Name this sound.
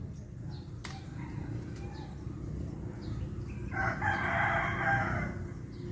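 rooster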